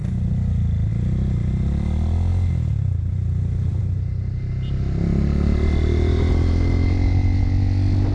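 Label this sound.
motorcycle engine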